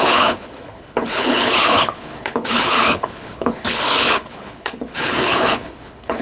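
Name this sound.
card scraper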